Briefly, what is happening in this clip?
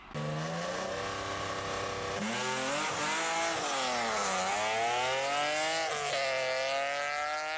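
Rally car engines driven hard on a stage, heard in clips cut together. A Honda Civic rally car revs high, its pitch climbing and dropping with gear changes and lifts. After a sudden cut another rally car runs at high revs, with a deep dip and climb in pitch.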